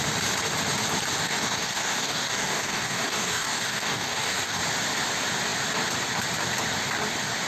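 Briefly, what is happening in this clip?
Heavy rain pouring down through trees in strong wind.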